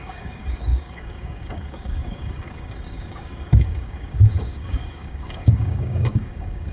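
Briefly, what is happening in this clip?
Wind buffeting the microphone on an open fishing boat.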